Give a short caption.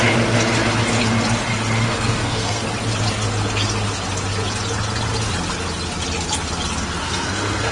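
Water running and trickling steadily, with faint drips and a low steady hum underneath.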